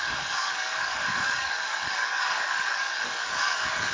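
Small 1x30 belt sander running with a steady whir while a sword blade is drawn slowly across its fine 2,000-grit belt to hone the edge.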